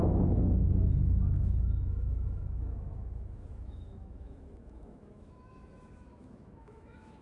Soundscapes > Urban
Hie Shrine,Shichi-Go-San,Tsuri Taiko (Noise Filtered)
Late November of 2024, the visit of Hie Shrine in Tokyo. It's a great time cuz I saw the shrine hold the Shichi-go-san and a Japanese wedding at the same time. The recording carried a lot children sound, so this is the version of filtering of background, focusing the Taiki.
temple, field-recording, asia, cinematic, tokyo, ambient, background-sound, ambiance, background, oriental, soundscape, japan, drum, traditional, cityscape, shrine, ambience, taiko